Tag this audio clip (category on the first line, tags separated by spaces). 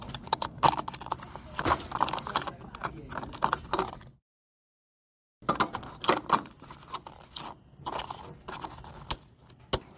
Sound effects > Vehicles
gas-cap Phone-recording twist